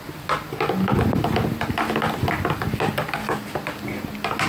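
Spoon clicking and scraping irregularly against the sides of a blender cup while stirring a thick, coarse pesto. A low steady hum runs underneath from about half a second in.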